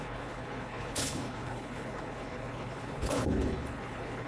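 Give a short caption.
Small magnetic balls and magnets clicking and snapping together on a tabletop.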